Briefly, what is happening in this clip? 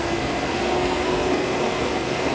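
Large 3D-printed electric ducted fan spinning up on 48 volts: a rising whine over a growing rush of air.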